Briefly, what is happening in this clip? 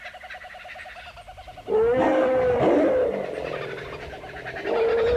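Recorded wild animal calls, a mix of creatures fading in after a near-silent start.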